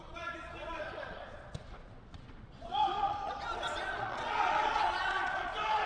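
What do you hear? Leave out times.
A football being kicked on an artificial-turf five-a-side pitch, with players and onlookers shouting.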